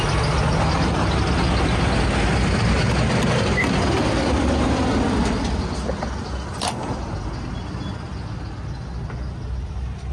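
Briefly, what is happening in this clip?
Heavy truck's diesel engine running on the move.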